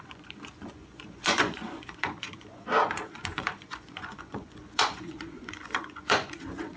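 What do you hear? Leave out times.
Irregular plastic clicks and knocks from a Brother GT printer ink cartridge being handled.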